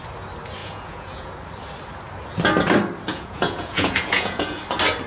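Light metallic clinks and clatter, starting about two and a half seconds in and coming in a quick irregular run, as the screws holding the sheet-metal rear cover of a Samsung washer dryer are worked out and the panel is handled.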